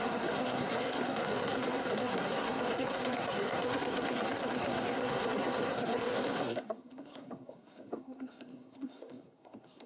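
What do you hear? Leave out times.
A Pfaff Quilt Ambition 630 computerised sewing machine stitching.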